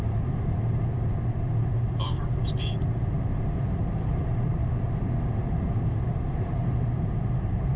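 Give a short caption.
Steady road noise inside a moving car's cabin: a deep rumble of tyres and engine at a constant cruising speed.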